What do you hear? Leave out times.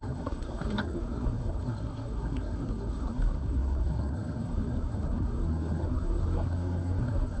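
Engine and road noise inside the cabin of a BMW M240i as it drives, from its turbocharged inline-six.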